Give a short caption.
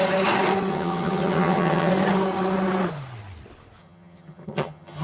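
Random orbital sander with a dust bag running steadily against pine board.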